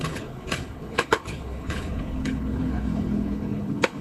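Metal spatula clanking and scraping against a large steel wok as fried rice is stir-fried, in sharp, uneven strikes. A low engine hum from a passing vehicle comes in about one and a half seconds in and fades near the end.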